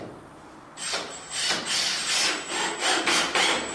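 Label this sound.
cordless drill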